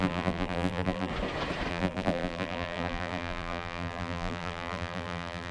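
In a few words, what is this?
train wheels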